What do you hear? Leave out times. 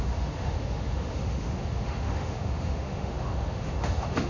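Steady low background rumble with a few faint, scattered clicks from a caulking gun as clear silicone is squeezed into the trunk lid's mounting holes.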